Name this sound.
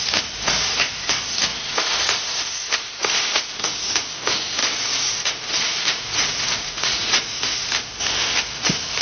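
taps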